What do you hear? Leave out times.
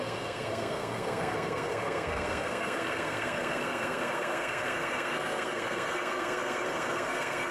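Diesel truck engine sound from the loudspeaker sound modules of 1:14-scale RC model trucks, idling and running slowly, over the steady din of a busy exhibition hall.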